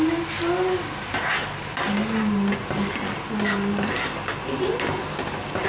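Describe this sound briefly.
A spoon stirring tomato sauce in a coated cooking pot, scraping and clinking against its sides.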